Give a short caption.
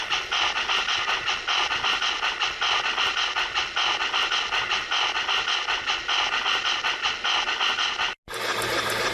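HO-scale MTH Union Pacific 4-12-2 steam locomotive model running on a roller stand, its onboard sound system giving rhythmic steam chuffs at an even beat.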